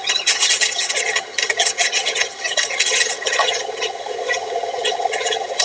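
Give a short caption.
Small metal screws and washers clicking and scraping as they are picked up and fitted by hand with a small screwdriver.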